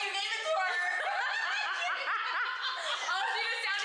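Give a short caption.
A group of women laughing and chattering over one another, with no break in the voices.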